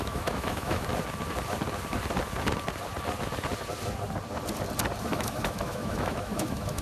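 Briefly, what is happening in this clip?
Mercury Racing 300XS outboard, a two-stroke V6, running steadily at wide-open throttle at about 67 mph. Heavy wind on the microphone, with the hull knocking through tight chop.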